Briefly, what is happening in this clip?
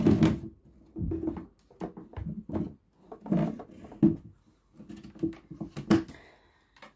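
Handling noise from a laptop being lifted and turned over: a series of short knocks and clunks with rustling between them.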